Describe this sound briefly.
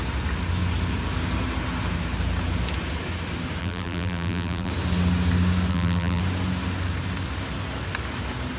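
Car cabin sound while driving in the rain: a steady low engine drone and road rumble over an even hiss of wet tyres and rain.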